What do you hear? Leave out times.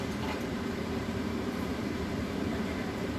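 Stir-fry cooking in a nonstick wok on an induction hob: a steady hum and hiss from the hob and the food in the pan.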